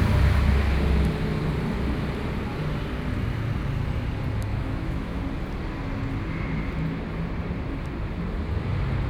Sec., Neihu Rd., Neihu Dist. - walking on the Road
walking on the Road, Traffic Sound
Binaural recordings